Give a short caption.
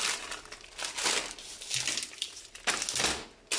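Plastic food packaging crinkling and rustling as wrapped packs of groceries are picked up and moved about, in several short irregular bursts.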